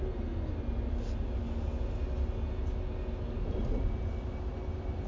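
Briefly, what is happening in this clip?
Mercedes-Benz Citaro C2 G NGT hybrid articulated bus with a Voith automatic gearbox heard from inside while riding: a steady engine and road rumble.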